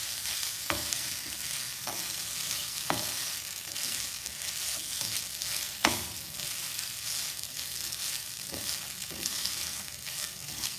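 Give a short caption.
Rice sizzling as it goes into hot oil and spices in a non-stick kadhai, while a spatula stirs it, with repeated scrapes and taps against the pan.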